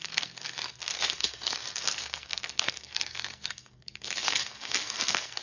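Strip of small plastic bags of diamond-painting drills crinkling as it is handled, with a brief lull about four seconds in.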